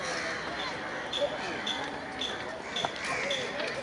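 Level-crossing warning alarm sounding short, high beeps about twice a second, over the voices of people crowding the crossing.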